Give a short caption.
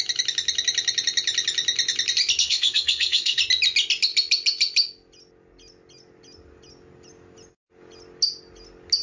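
Lovebird giving its long 'ngekek' chatter.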